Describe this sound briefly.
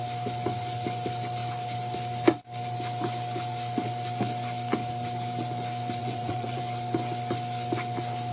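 Bacon, carrots and onion sizzling in a frying pan while a wooden spatula stirs and scrapes them, with many small scraping ticks and a steady hum underneath.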